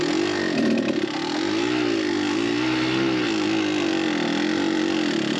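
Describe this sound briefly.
Kawasaki KDX200 two-stroke single-cylinder dirt bike engine under way, its revs rising and falling as the throttle is worked.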